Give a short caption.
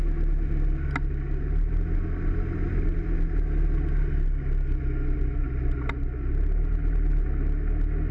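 Honda PCX 125 scooter's single-cylinder engine running on the move, with its note falling and rising several times as the throttle is eased and opened again. A heavy low wind rumble on the microphone sits under it.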